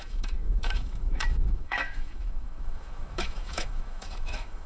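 Metal shovel blade scraping into soil and striking stones while dirt is shovelled back into a fire pit hole: several sharp scrapes and clinks about half a second apart, over a steady low rumble.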